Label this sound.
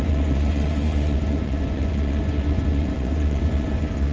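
aircraft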